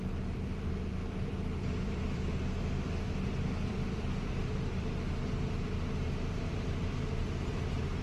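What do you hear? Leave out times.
Loaded heavy truck's diesel engine running steadily at cruising speed, heard from inside the cab as a constant low drone with road and tyre noise.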